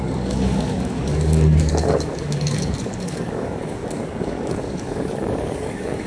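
City street ambience with passing traffic: a low engine hum swells and fades about one and a half seconds in, with scattered light clicks and rattles.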